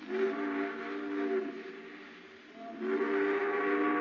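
Steam locomotive chime whistle sounding two long blasts, each a steady chord of several tones, the second starting about three seconds in.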